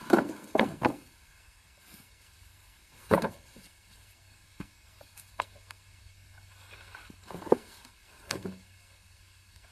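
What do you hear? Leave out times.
Bamboo poles knocking and clattering against one another as they are lifted and laid on a pile: a string of separate wooden knocks at irregular intervals.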